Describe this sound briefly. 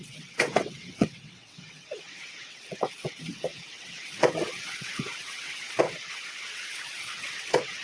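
Machete blows chopping and splitting firewood logs.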